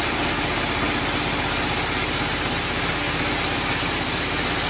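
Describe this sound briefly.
Vertical band saw running and sawing lengthwise through a large mahogany log: a steady, even machine noise with a few high-pitched tones held over it, unchanging throughout.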